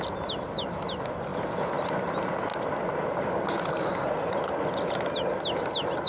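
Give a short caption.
Steady distant rumble of a heavy freight train worked by VL11M electric locomotives, slowly growing louder.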